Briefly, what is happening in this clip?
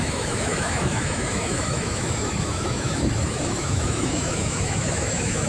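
A large waterfall in heavy, muddy flow makes a steady, rushing roar of falling and churning water.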